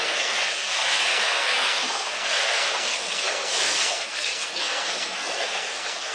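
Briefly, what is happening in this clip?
Water splashing and sloshing as elephants wade and drink at a waterhole.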